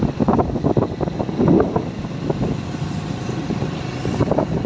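A vehicle travelling along a rain-wet road, its noise rising and falling unevenly.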